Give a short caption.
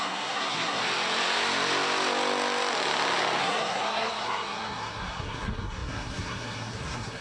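Big-block V8 muscle cars accelerating hard down a drag strip.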